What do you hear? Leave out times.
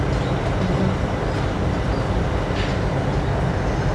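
Steady low mechanical rumble and hum, like running machinery or fans.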